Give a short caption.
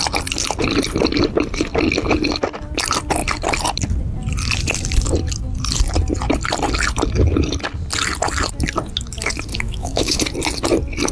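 Close-miked eating: chewing and crunching of black bean noodles, sausage and a fried hash brown, in runs broken by brief pauses.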